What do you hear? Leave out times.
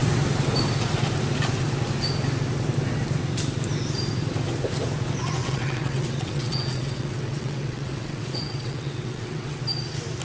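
Outdoor ambience.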